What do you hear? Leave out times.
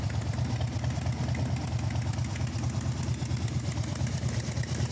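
Harley-Davidson Street Bob's Twin Cam 103 air-cooled V-twin idling steadily.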